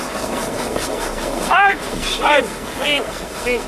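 Curlers on the ice calling short shouted sweeping instructions ("No", "Clean"), four calls in the second half, over a steady arena hum.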